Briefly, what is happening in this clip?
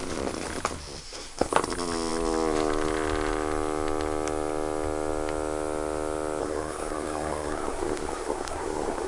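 A steady electrical hum with many even overtones.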